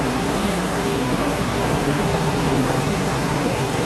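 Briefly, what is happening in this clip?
Steady roar of a glassblowing hot shop: gas burners of the furnace and glory hole with cooling fans running, under a faint steady hum.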